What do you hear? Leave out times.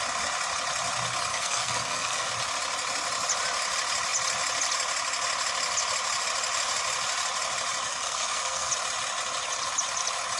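The six-cylinder diesel engine of an Ashok Leyland 1618 tipper lorry, heavily loaded, running steadily at low revs as the truck creeps slowly along.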